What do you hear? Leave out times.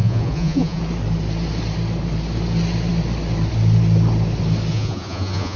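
Yamaha outboard motor on a Boston Whaler running steadily under way, with water rushing past the hull and wind on the microphone.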